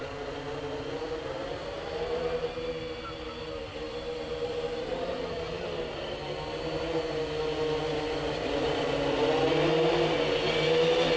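Electric motors and propellers of an R/C Lunar Module quadcopter, a steady whirring hum whose pitch wavers slightly with throttle changes. It grows steadily louder as the quadcopter flies in close.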